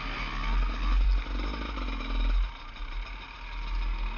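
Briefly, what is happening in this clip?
Dirt bike engine running under a heavy low rumble.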